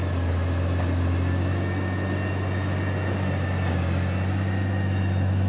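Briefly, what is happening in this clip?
Caterpillar D6D crawler bulldozer's diesel engine running hard as it pushes earth.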